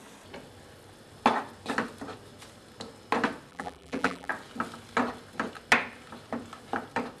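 Wooden spatula stirring tomato puree into fried onions in a nonstick frying pan: a run of scrapes and knocks against the pan, about two a second, starting about one and a half seconds in.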